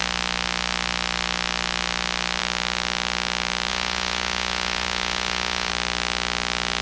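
Steady hiss with a constant hum of several fixed tones beneath it. No speech is heard, even though the preacher appears to be talking.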